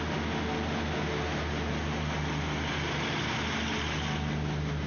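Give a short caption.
KRD MCW 302 diesel railcar with its Cummins NT855-5R engine running at the platform.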